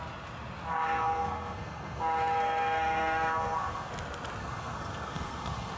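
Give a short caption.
Model diesel locomotive's sound-system horn blowing a long, a short and a long blast.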